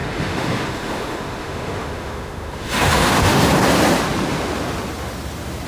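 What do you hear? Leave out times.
Small sea waves breaking and washing up a sandy beach, with a steady hiss of surf.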